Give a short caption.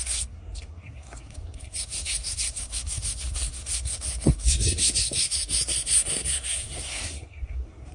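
Hand brush scrubbing a stone headstone with rapid back-and-forth strokes, stopping briefly a few times.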